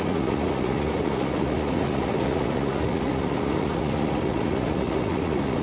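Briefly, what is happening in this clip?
Steady cabin noise of an Airbus A320 in flight, heard from a window seat beside the engine.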